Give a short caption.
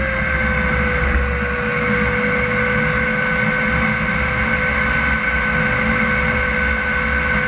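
Model jet turbine of a CARF Viper RC jet whining steadily at idle, having just spooled down, with a steady low rumble from the undercarriage rolling on asphalt.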